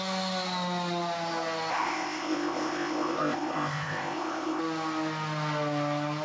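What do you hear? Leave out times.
A motor running steadily, its pitch wavering slowly up and down.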